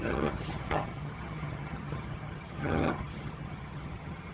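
Plastic set square being slid over drawing paper and set down, twice: a short scrape ending in a light tap, once about half a second in and again near the 3-second mark.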